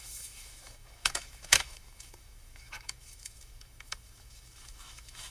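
Scattered light clicks and taps of a laptop's plastic case being handled on a table, the sharpest two about one and a half seconds in.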